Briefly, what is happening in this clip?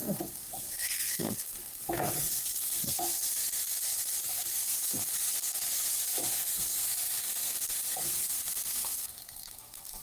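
Burger patties sizzling in a frying pan, with a few short knocks and scrapes of a spatula against the pan.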